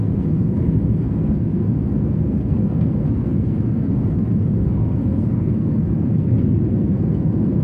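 Steady low rumble of engine and airflow noise inside the passenger cabin of an Airbus airliner in flight on approach to landing.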